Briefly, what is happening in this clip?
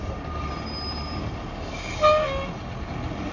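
Diesel engine of a Ginove Rotopac side-loader garbage truck.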